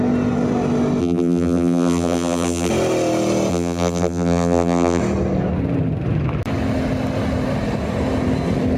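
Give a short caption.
Off-road rally vehicles racing past at full throttle, their engines loud and steady, with the engine pitch climbing and dropping several times as they pass.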